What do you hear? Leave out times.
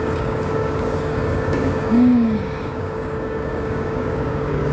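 Steady hum and low rushing noise from an induction cooker with prawn crackers frying in hot oil in the pan.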